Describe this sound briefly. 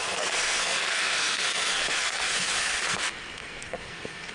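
Camp cooking sounds: a few sharp clicks and clinks.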